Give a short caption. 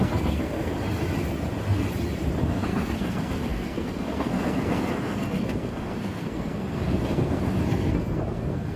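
Freight train cars rolling past at a grade crossing.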